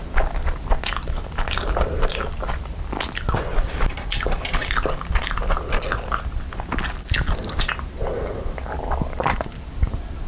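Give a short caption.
Close-miked chewing of a large mouthful of chicken biryani eaten by hand: wet, sticky mouth sounds with frequent sharp clicks throughout.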